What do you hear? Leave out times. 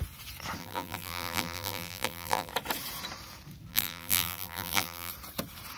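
Irregular clicks, clinks and scrapes of a hand tool and loose bolts being worked out of a car's headlight mounting.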